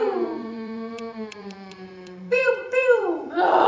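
Overlapping voices wailing in long, howl-like tones: one held steady for about two and a half seconds while others slide slowly downward, with a new wail swelling near the end. A few faint ticks fall in the middle.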